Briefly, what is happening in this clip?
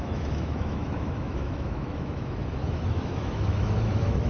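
Car driving in city traffic, heard from a camera mounted on its roof.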